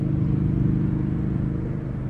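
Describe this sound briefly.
A vehicle passing by over a steady low drone.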